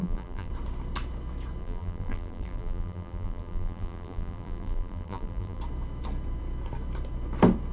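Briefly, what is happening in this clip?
A person chewing pizza close to the microphone, with many small wet mouth clicks and smacks.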